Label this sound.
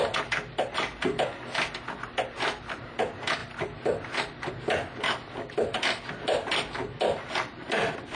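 hand tools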